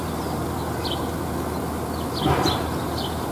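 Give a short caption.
Steady city background hum from distant traffic.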